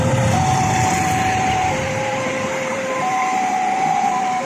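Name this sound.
crossing alarm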